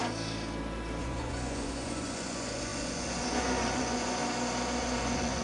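Wood lathe running with a steady motor hum while a hand-held turning tool cuts into a spinning wooden pepper mill blank, throwing off long shavings. The cutting noise shifts as the tool moves along the blank.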